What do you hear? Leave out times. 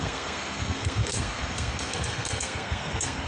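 Irregular light clicks and taps of small parts being handled as wiring inside an electric fan is fastened so it can't move.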